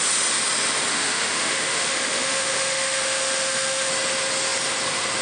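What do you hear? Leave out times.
Claas Lexion tracked combine harvesters running while harvesting wheat: a steady mechanical drone of engine and threshing machinery, with a faint wavering whine.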